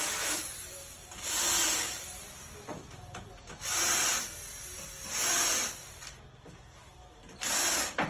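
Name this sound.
cordless drill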